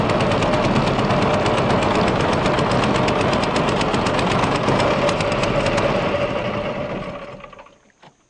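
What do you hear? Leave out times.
Long-tail mud motor running loud and steady with a rapid, rattling exhaust beat, under load towing a swamped bass boat on a line.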